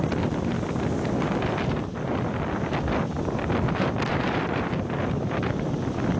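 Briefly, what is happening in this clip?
Heavy storm surf breaking over rock breakwaters and a shingle beach, a loud, continuous rush that swells and eases, with strong wind buffeting the microphone.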